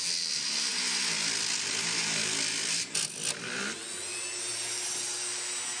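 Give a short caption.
A small motorised hand tool's motor running steadily.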